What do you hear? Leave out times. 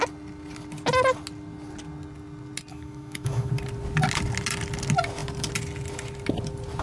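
Small clicks and knocks of plastic parts and screws being handled during reassembly of a Roomba robot vacuum.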